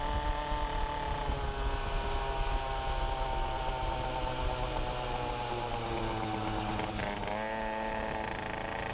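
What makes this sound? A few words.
scooter engine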